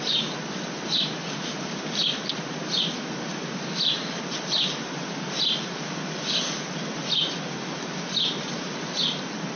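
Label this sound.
chirping animal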